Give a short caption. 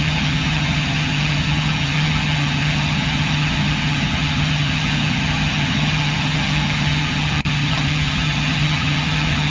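Microlight trike's rear-mounted engine and pusher propeller running steadily in cruise flight, with air rushing past the wing-mounted camera.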